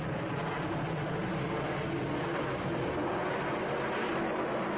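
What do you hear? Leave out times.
Jet engines of a rear-engined McDonnell Douglas twin-jet airliner on the runway.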